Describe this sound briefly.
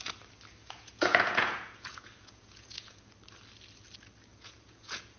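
Slime play with plastic containers: a string of sharp plastic clicks and taps.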